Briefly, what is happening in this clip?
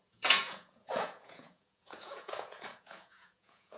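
A small cardboard box being torn open by hand, its tape and flaps ripping and rustling in a string of uneven tears.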